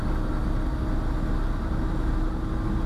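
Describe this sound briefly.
Inside a semi truck's cab while it drives: steady diesel engine drone and road noise.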